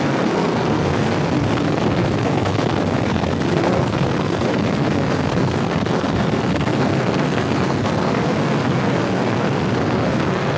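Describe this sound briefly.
Long March 3B rocket engines at liftoff and during the climb away: a loud, steady rushing noise that does not change.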